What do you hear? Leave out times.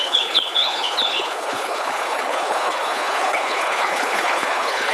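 Shallow river rushing steadily over stones in a riffle.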